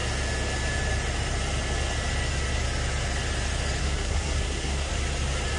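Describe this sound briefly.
Helicopter cabin noise: the rotor and turbine engine's steady loud drone with a strong low hum, and a faint high whine that comes and goes.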